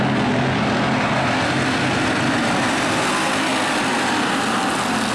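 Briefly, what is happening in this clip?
A pack of Sportsmen stock cars racing around a paved oval, their engines running together in a loud, steady blend.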